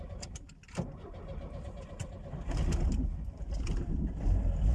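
Car engine running, heard from inside the cabin, growing louder about two seconds in and again near the end as the car gets going. A few light clicks and knocks come before that.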